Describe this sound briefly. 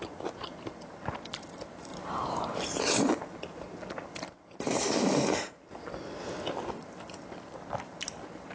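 Close-up mouth sounds of eating grilled kielbasa sausage and cream pasta: chewing with many wet clicks, and a few louder bites or slurps.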